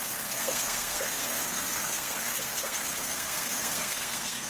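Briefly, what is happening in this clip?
Rain falling steadily on a paved street and concrete ground.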